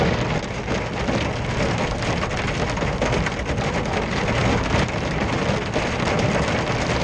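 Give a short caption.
Hail and heavy rain pelting a truck's windscreen and cab, a steady dense clatter of countless small hits, heard from inside the cab.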